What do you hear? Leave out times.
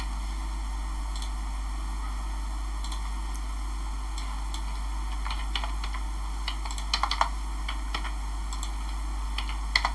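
Computer keyboard typing in short, irregular bursts of key clicks while code is edited, over a steady low hum.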